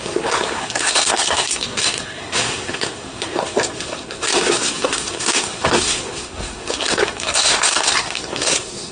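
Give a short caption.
Foil-wrapped trading card packs crinkling as they are handled and opened, in a run of scattered sharp crackles.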